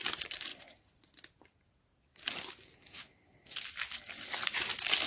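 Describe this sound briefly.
Small plastic bags of diamond painting drills crinkling as they are handled and set down, in three spells with short pauses between.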